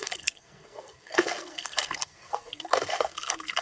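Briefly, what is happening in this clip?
Hands squeezing and kneading thick wet mud in a basin of muddy water.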